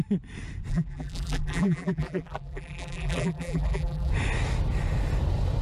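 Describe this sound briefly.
Motorcycle engines idling at a standstill.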